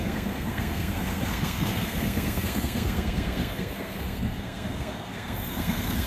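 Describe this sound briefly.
Freight cars loaded with trash containers rolling past: a steady rumble and clatter of steel wheels on the rails.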